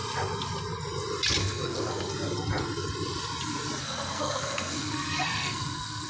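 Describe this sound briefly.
Hot oil in a kadhai sizzling steadily around half-fried spring rolls draining in a wire-mesh strainer.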